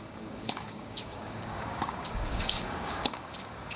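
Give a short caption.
Tennis rally on a hard court.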